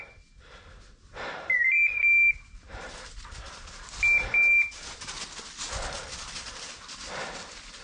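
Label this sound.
beeper collar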